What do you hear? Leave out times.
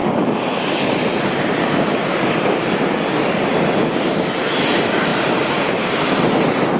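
Jet airliner engines running.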